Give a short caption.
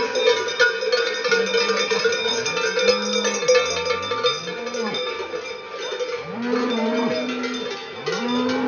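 Many cowbells clanking and ringing continuously as a herd of cattle walks past.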